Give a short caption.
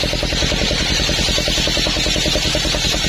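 Large table circular saw ripping a coconut-palm log lengthwise, the blade cutting continuously over the steady running of the machine's engine.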